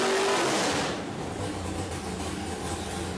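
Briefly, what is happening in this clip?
A 632-cubic-inch naturally aspirated, carbureted big-block Chevy V8 on an engine dyno.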